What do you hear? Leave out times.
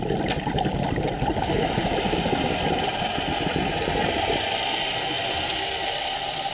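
Muffled underwater gurgling and bubbling heard through a camera housing, typical of a scuba diver's exhaled bubbles.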